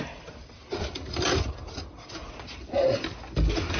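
Cardboard shipping box being handled and moved about on a desk: a few separate knocks and scrapes, the loudest near the end.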